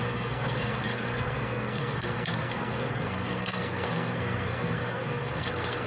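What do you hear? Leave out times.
Cardstock being folded by hand and creased with a plastic bone folder: soft paper rustling and scraping with a few light taps, over a steady low hum.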